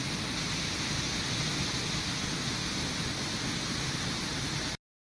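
Steady outdoor background noise, an even rushing hiss with no distinct events, which cuts off suddenly about five seconds in.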